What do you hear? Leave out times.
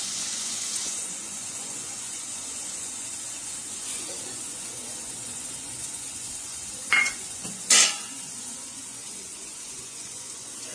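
A wet spice paste sizzling in hot oil in a non-stick pan, stirred and scraped with a wooden spatula.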